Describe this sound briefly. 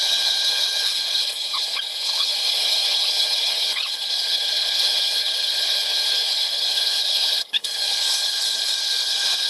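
Bench drill press running steadily while drilling 6 mm holes through a metal workpiece: an even motor whine made of several steady tones.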